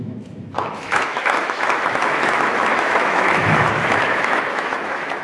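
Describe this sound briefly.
Audience applause.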